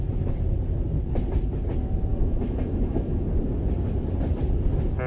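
Train running on rails: a loud rumble with rapid clicks and clacks from the wheels over the track. About four and a half seconds in it gives way to a held chord of steady pitched tones.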